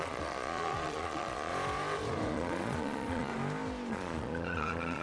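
Drag-racing muscle car doing a burnout: its engine revs up and down in repeated swells while the spinning rear tyres squeal.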